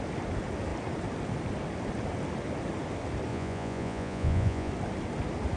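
Snowmelt mountain stream rushing steadily, with a brief low thump about four and a half seconds in.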